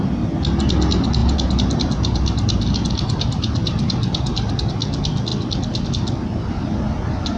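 Push-button of a Faber-Castell Tri-Click 0.7 mm mechanical pencil clicked over and over, about six or seven quick clicks a second for some five seconds, advancing the lead further out of the tip, then one more click near the end.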